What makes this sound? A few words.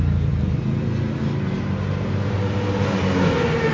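motorcycle engine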